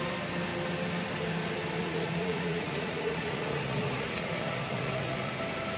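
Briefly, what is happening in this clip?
Drolet HeatPro wood furnace running during a burn: a steady rushing noise with a low hum, and a few faint ticks.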